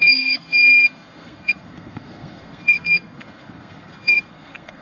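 Metal detector's high beep signalling a metal target in the ground: two longer tones about half a second in, then short, irregular blips.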